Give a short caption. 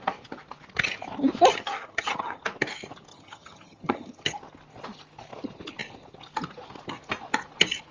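Cutlery clinking and scraping against plates in quick, irregular clicks as several people eat noodles fast.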